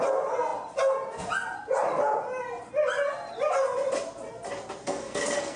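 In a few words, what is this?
dog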